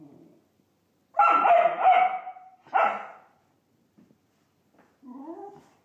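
Polish Lowland Sheepdog barking: three sharp barks in quick succession about one and a half seconds in, one more about a second later, then a softer, lower vocal sound near the end.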